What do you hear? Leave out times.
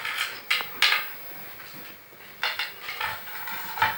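Irregular clinks and knocks of dishes and a serving spoon, ceramic plates and a steel pot and bowl, as food is served and picked up by hand for eating, with a few louder knocks among lighter taps.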